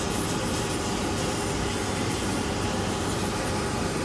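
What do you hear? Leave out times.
Leather skiving machine running steadily while a leather sandal strap is fed through it under the presser foot and toothed feed roller.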